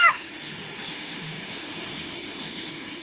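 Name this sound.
rooster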